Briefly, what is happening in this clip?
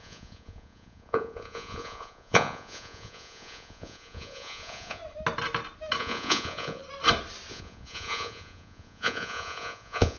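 Ceramic floor tiles being set into mortar: irregular clinks, taps and short scrapes as the tiles are slid into place and knocked against neighbouring tiles and plastic tile spacers.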